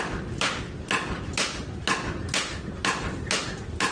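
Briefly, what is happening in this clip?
Hammer blows on red-hot leaf-spring steel on a steel post anvil, forging a cleaver blade.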